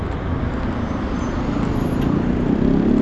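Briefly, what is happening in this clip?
Motor traffic.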